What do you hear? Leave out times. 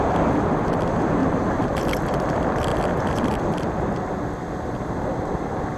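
Scooter riding on asphalt: steady rushing wind on the microphone mixed with wheel and road noise.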